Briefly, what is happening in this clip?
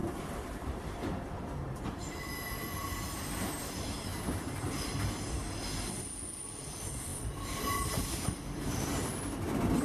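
Long freight train of loaded open ballast wagons rolling past, a steady heavy rumble of wheels on rail.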